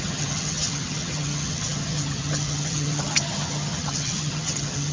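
A steady low hum, with a few faint clicks and rustles scattered through it.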